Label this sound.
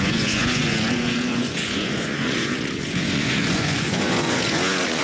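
motorcycle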